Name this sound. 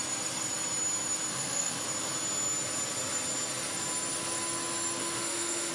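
jet engine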